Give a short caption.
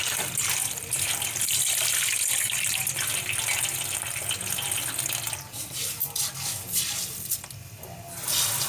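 Kitchen tap water splashing into a glass bowl of small grains while hands swish and rub them to rinse them.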